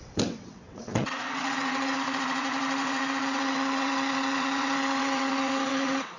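Electric heat gun running: after two sharp clicks, its fan motor starts and blows with a steady hum and rush of air for about five seconds, then cuts off. It is heating polyethylene repair rod to melt it onto a mesh patch over a crack in a polyethylene kayak hull.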